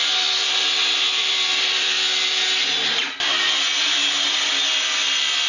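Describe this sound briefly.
Circular saw ripping a wooden panel.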